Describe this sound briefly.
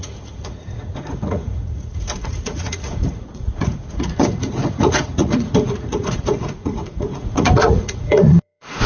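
Angle grinder with a thin cutting disc cutting through rusted sheet steel with an even high hiss.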